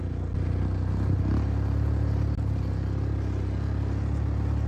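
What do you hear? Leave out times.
An engine running at a steady speed, a loud low drone with rattling and clatter over it.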